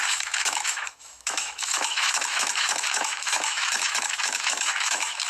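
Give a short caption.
Sheets of paper rustling and being flipped on a desk, a dense run of crinkles and ticks broken by a few short pauses, mixed with the knocks of a self-inking hand stamp pressed onto the pages.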